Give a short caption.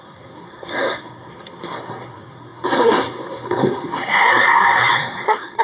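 A person landing on a bare box spring laid on the ground.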